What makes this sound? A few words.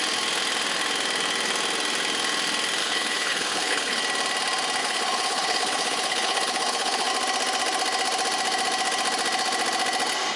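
impact wrench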